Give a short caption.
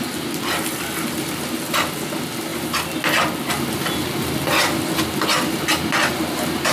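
Egg sizzling in hot oil in a nonstick frying pan, with a metal spoon scraping and tapping against the pan again and again as the egg is broken up and stirred.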